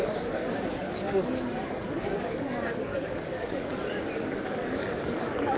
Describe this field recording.
Brussels, the very famous Manneken-Pis, a statue of a baby pissing. You must be Belgian to understand, perhaps ! The same sound as everybody ? Yes probably, the place is invariable !